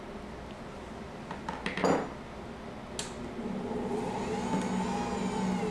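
A single sharp clack about one and a half seconds in as the plastic dough scraper is taken out of the bowl and set down, with a lighter click a second later. From about three seconds in, the Ankarsrum stand mixer runs louder and steadier, its dough hook kneading whole-wheat bread dough in the rotating steel bowl.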